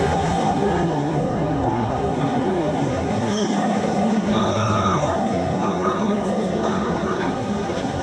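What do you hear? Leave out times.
2013 New Holland L220 skid steer loader's diesel engine running steadily as the machine drives and manoeuvres, its pitch wavering up and down.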